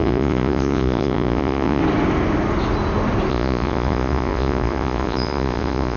burg/wupper: sesselbahn - the city, the country & me: under a supporting tower of a chairlift
rope of chairlift passes over the sheaves, church bells, singing bird
the city, the country & me: october 15, 2011
Solingen, Germany, 15 October